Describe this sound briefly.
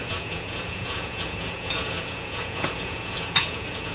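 Light clinks of tableware at a meal: three short clicks.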